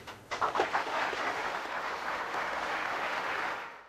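A roomful of people applauding: a few scattered claps about half a second in swell into steady applause, which cuts off abruptly near the end.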